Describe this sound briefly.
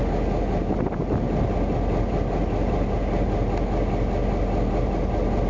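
Diesel engines of an ALCo RSD16 and EMD GR-12W locomotive pair running steadily, heard from aboard the locomotive as the freight train rolls slowly.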